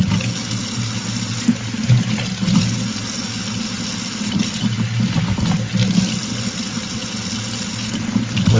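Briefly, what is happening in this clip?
Kitchen sink faucet running steadily, its stream falling on a shampooed head of hair and into the sink as hands rinse out the lather.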